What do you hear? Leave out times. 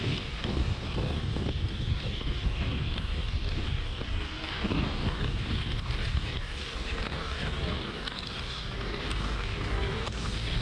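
Wind buffeting the microphone and the hiss of tyres on a rain-soaked road as a Weped Fold electric scooter is ridden.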